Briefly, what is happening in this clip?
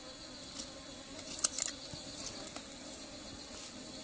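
Steady, high-pitched drone of forest insects.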